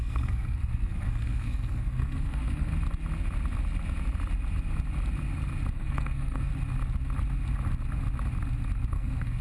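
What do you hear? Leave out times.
Off-road vehicle's engine running while riding.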